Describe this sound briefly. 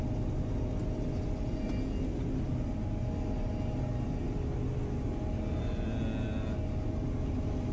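Claas combine harvester running steadily while cutting wheat, heard from inside the cab: a constant engine and machinery drone with several steady tones in it.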